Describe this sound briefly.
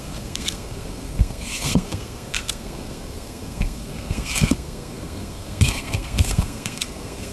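Magic: The Gathering trading cards being handled and slid one behind another in the hand.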